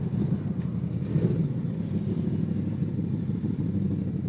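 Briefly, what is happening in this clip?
Honda VFR800 VTEC's V4 engine through a loud, patched-up exhaust held together with scrap metal and jubilee clips. It runs steadily at low speed.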